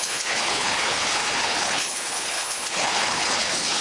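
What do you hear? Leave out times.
Loud, steady machinery hiss of a bottle-pack handling line at a bottling plant, where robot arms pick and place packs on the conveyors.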